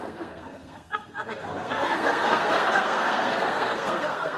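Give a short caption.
Studio audience laughing.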